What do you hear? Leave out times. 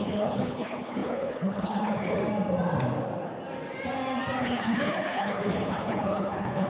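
A basketball bouncing and being dribbled on a hard outdoor court during live play, with sharp impacts scattered through. Continuous talking and calling from players and onlookers runs under it.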